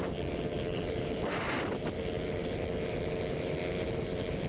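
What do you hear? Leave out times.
Motorcycle engine running steadily at cruising speed, heard from a camera mounted on the bike, with wind noise over the microphone.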